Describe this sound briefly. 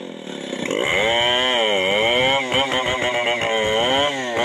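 Stihl 070 two-stroke chainsaw cutting through a felled kapok trunk. Its engine speed rises and falls again and again as the chain works into the log.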